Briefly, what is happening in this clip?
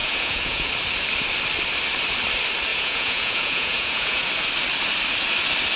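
Rain-swollen river rushing fast over a shallow, debris-strewn bed: a steady, hissing rush of white water.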